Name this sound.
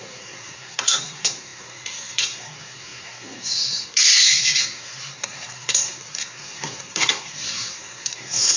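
spoon stirring pot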